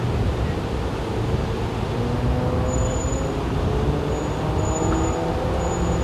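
Road traffic with vehicle engines running as a steady low rumble. From about halfway through, the engine tones rise slowly in pitch as a vehicle pulls away and accelerates.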